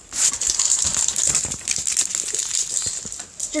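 Trading cards and torn foil booster-pack wrappers being handled, a dense run of small crinkles and rustles that starts just after the beginning.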